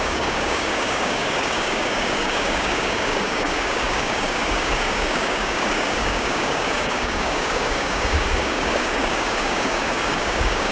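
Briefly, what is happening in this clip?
River water rushing steadily. It cuts in abruptly after a brief silence.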